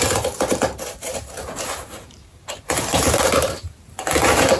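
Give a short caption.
Utility knife scoring and cutting through a carpet tile along a straight line: a series of faint, short scratchy strokes with brief pauses between them.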